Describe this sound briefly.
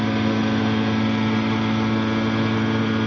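The Challenger II light-sport aircraft's engine running steadily in flight at a constant pitch, with the rush of air heard in the cockpit.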